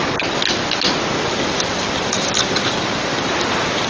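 Plastic Lego bricks clicking and knocking as they are handled and pressed together: four sharp clicks within the first second, then a few fainter ones a little after two seconds in.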